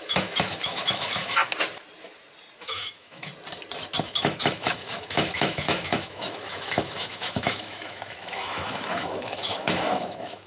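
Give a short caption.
Wire whisk beating cake batter in a bowl, clinking rapidly and unevenly against the bowl's sides in long runs.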